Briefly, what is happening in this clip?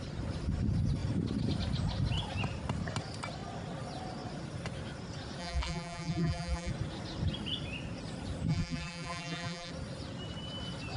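A long knife blade chopping and whittling a wooden stick held against a brick.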